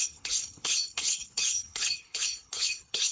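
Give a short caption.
Steel kitchen knife being sharpened on a honing rod.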